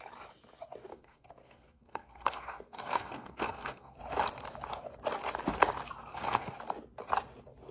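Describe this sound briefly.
Close-up crunching and chewing of powdery, slushy ice.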